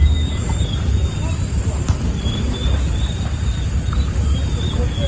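Rural outdoor ambience over flooded paddy fields: a steady high-pitched insect drone, with scattered faint bird chirps and faint distant voices.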